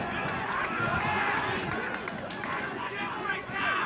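Several people's voices overlapping: ultimate frisbee players shouting and calling out to each other, with no clear words.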